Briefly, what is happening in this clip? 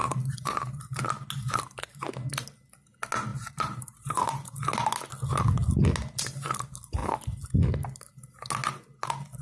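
Dry slate pencils being bitten and chewed close to the microphone.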